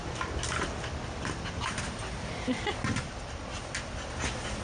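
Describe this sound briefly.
A dog playing by herself with a ball: scattered knocks and thumps as she pushes it about.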